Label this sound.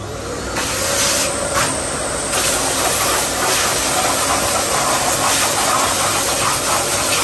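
vacuum cleaner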